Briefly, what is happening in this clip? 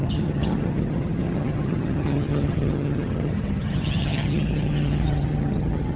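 Go-kart engines running at racing speed, their pitch rising and falling with the throttle through the corners.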